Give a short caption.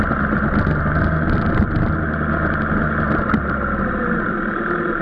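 Sport motorcycle engine running at low revs as the bike rolls slowly along, heard from a camera mounted on the bike, with a steady hiss throughout.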